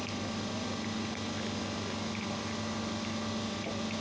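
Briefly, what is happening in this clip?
Steady low machine hum, with a few faint short clicks over it.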